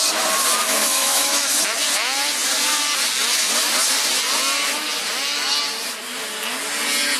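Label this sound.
snowmobile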